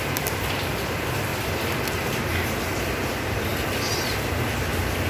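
Steady hiss, with one faint, short, high-pitched kitten mew about four seconds in.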